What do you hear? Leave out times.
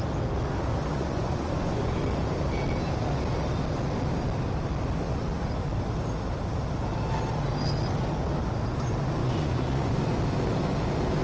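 Motorbike riding noise in dense scooter traffic: a steady low rumble of engines and road noise that does not let up.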